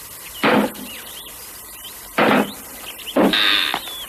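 Two short, dull knocks about two seconds apart, then a brief rustling hiss near the end.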